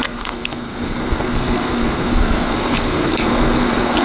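A person sipping beer from a glass and tasting it: a sharp click about a quarter second in, then a few faint mouth clicks, over a faint steady hum.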